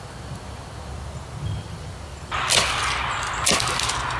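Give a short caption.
Wood fire in a small camp stove giving a few sharp crackling pops over quiet woods.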